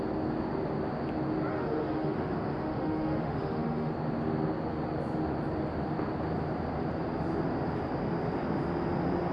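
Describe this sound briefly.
Vertical wind tunnel for indoor skydiving running at flying speed, heard from inside the flight chamber: a loud, steady rush of air with a fan hum and a thin high whine.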